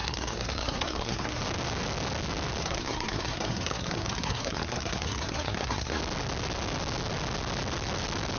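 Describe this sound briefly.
Harsh noise wall: a loud, dense, unchanging wall of static noise, heaviest in the low end, with no rhythm, pitch or change from moment to moment.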